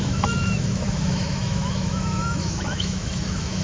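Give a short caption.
Steady low rumble of motor traffic, with short high whistled calls over it.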